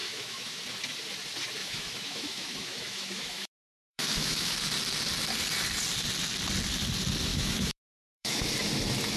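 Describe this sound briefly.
Chicken fillets sizzling on an electric grill plate: a steady, even hiss.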